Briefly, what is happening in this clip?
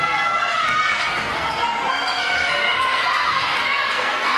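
Gymnasium sound of a basketball game in play: a ball being dribbled on the hardwood floor amid many overlapping voices of players and spectators calling out, echoing in the large hall.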